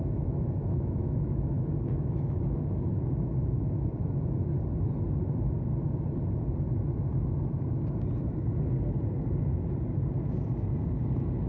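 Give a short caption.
Steady cabin noise of a jet airliner in flight: the turbofan engines and rushing air make an even, low drone that holds without change.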